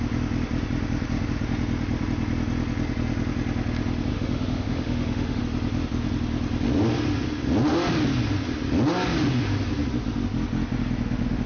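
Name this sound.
motorcycle engine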